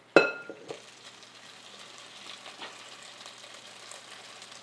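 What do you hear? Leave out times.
Cooked white rice sizzling as it fries in olive oil in a hot pan, the hiss building as it heats.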